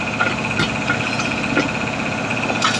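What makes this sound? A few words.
impact wrench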